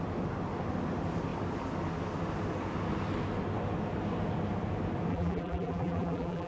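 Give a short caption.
Whirlpool spa bath with its jets running: water churning and bubbling steadily over a low, steady hum from the pump.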